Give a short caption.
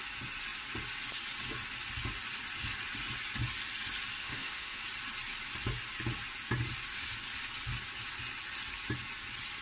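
Diced potatoes sizzling as they fry in a nonstick pan.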